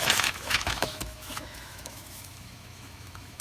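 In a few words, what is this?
paper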